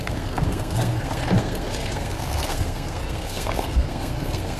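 Sugar syrup boiling hard in a stainless steel saucepan, a steady bubbling sizzle scattered with many small pops and crackles; the syrup is at the 300 °F hard-crack stage, ready for coating candied fruit.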